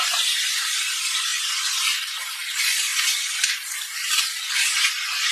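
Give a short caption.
Julienned burdock root sizzling steadily in a hot pan as it is glazed with soy sauce, sugar and syrup.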